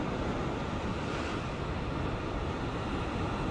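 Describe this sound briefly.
Ocean surf surging and breaking over coastal rocks, a steady rushing noise, with wind on the microphone.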